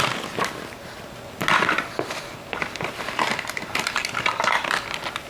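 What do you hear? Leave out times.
Clear plastic bag of Mega Bloks crinkling and rustling in irregular bouts as a toddler's hand rummages inside it, with occasional clicks and a knock of plastic blocks.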